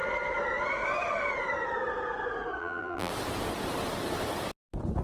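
A sustained pitched howl that wavers, rising and then slowly sinking, for about three seconds, then a sudden cut to the loud rush of typhoon wind on the microphone, broken by a brief dropout near the end.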